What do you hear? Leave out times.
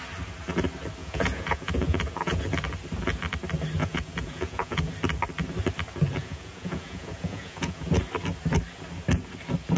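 Muffled bumps, knocks and rubbing heard from a microphone hidden inside a carried attaché case, over a steady low rumble; the knocks come thick and irregular.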